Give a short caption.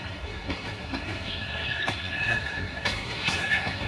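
A Romanian 060-EA1 class electric locomotive moves through the station on a shunting run, drawing closer. Its wheels click and clack over rail joints and points above a steady low rumble, with a few brief high squeals, and the sound grows steadily louder.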